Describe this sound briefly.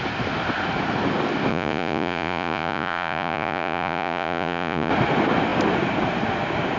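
Airbus A321neo's Pratt & Whitney PW1100G geared turbofan engines at takeoff thrust as the jet climbs away just after lift-off.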